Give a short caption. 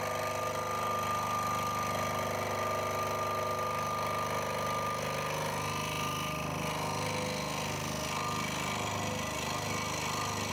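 Scroll saw running steadily, its up-and-down blade cutting through a wooden board as the piece is fed and turned along a tight, curving jigsaw-puzzle line.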